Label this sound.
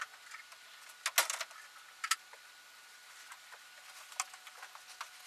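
handling noises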